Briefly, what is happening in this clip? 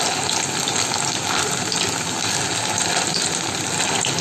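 Chhana (cottage cheese) kofta balls deep-frying in hot refined oil in a metal kadai: a steady sizzle with fine crackling throughout.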